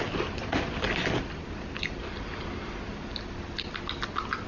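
A person biting into and chewing crunchy Flamin' Hot Cheetos: two sharp crunches in the first second, then quieter chewing with a run of small crackles near the end.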